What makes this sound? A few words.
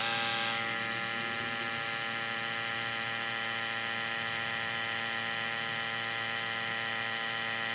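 air compressor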